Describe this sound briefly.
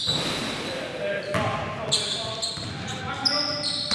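Basketball game sounds in a large, echoing gym: a basketball bouncing on the hardwood floor, with players' voices and shouts on the court.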